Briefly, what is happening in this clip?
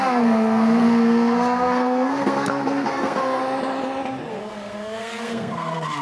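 Lotus Exige four-cylinder engine revved hard, its pitch climbing and falling again and again, with tyres squealing as the car slides sideways on a wet road.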